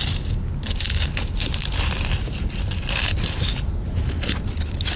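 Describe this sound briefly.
Wood fire burning in an adobe rocket stove.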